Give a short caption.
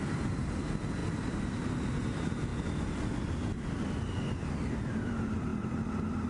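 Triumph Daytona 675's inline three-cylinder engine running under way, with wind rushing over the helmet-mounted microphone.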